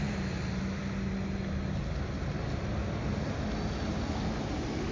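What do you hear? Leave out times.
Diesel tractor engines from a procession of New Holland and John Deere tractors running as they drive slowly past one after another, with tyres hissing on the wet road.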